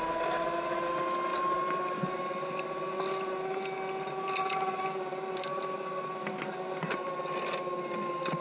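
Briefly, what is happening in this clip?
Zipline trolley pulleys running along a steel cable.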